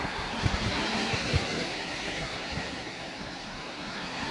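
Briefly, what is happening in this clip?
Small sea waves breaking and washing up the shore, with wind gusting on the microphone in uneven low rumbles.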